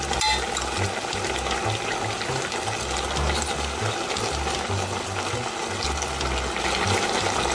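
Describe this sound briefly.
Water at a rolling boil in a pot with mountain greens blanching in it, the stems turned with chopsticks: a low, uneven bubbling rumble.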